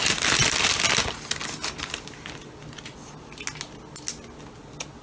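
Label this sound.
plastic bag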